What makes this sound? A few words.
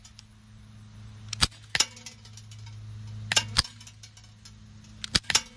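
BB gun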